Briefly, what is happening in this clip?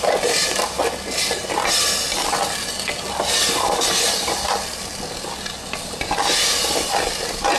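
A cooking spoon stirring and scraping food in a pot over the heat.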